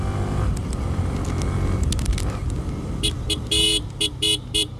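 Motorcycle engine running as the bike rides along. Near the end a horn beeps about seven times in quick succession, short toots with one or two longer ones.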